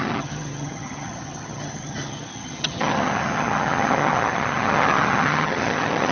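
Steady outdoor background noise, a hiss with a faint steady high whine. A single sharp click comes just before it steps louder about three seconds in.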